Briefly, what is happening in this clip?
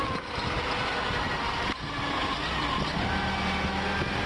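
Daewoo forklift engine running steadily, with a higher whine that glides up and down in pitch over it.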